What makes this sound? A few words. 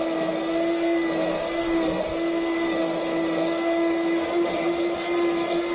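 RC boat motor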